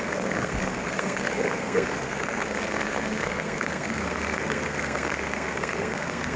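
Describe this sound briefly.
Steady hiss of heavy rain mixed with the rushing of a flooded river.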